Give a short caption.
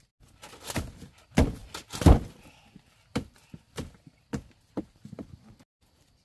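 Digging with a hand tool in forest ground: a run of chopping strikes into soil and roots.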